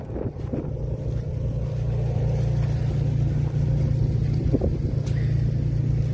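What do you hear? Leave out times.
A motor running steadily with an even low drone, from the rig pumping lake water into the leach-field manifold. There are a couple of soft knocks as the corrugated pipe is handled.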